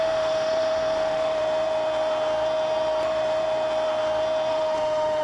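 A football commentator's long, drawn-out 'goool' cry for a penalty goal, one shouted note held without a break and sagging slightly in pitch, over stadium crowd noise.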